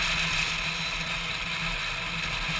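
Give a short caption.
Motorcycle engine running at a steady riding pace, with wind rushing over the camera's microphone.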